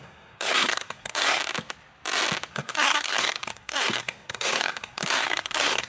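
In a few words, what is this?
firework battery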